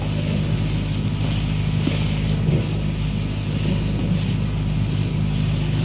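Steady low hum and hiss of the recording's background noise, with a few faint indistinct sounds and no speech.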